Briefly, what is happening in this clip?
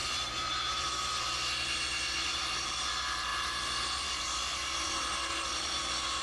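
Bench-top woodworking power tool running steadily while a plywood boat frame is held against it to bevel its edge.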